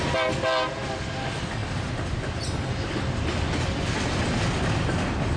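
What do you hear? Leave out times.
Freight train hauled by Union Pacific diesel locomotives rolling past close by: a steady rumble of steel wheels on rail with clickety-clack and some wheel squeal.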